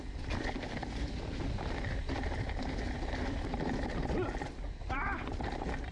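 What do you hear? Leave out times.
Mountain bike rolling downhill on a leaf-covered dirt trail.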